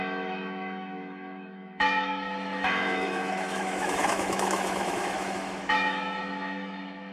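Church bells ringing, several fresh strikes each followed by a long, slowly fading ring. A rush of noise runs through the middle for about three seconds.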